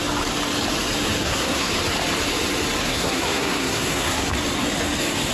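Robot vacuum cleaners running over a rice-strewn floor: a steady motor and fan whir with a faint hum, and a few faint ticks.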